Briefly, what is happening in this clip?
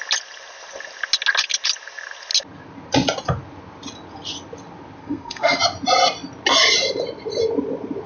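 Kitchen knife cutting and peeling lemongrass stalks on a hard counter: a long run of sharp clicks and knocks as the blade hits the surface.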